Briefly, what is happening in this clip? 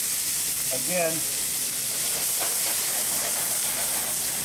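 White seabass fillets and sauce sizzling loudly in a hot pan on a gas burner, a steady high hiss, while the pan is flambéed and flares into flames.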